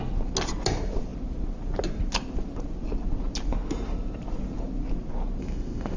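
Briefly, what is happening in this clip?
Close-miked chewing of braised kimchi with chunks of pork and a mouthful of rice: steady wet mouth smacks and clicks.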